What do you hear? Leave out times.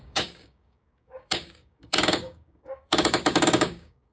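Pneumatic nail gun firing nails through siding into a wall frame.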